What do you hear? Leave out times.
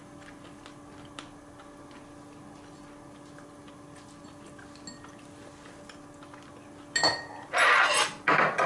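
Spoons and chopsticks clinking and scraping against ceramic bowls and a cast-iron pot during a meal.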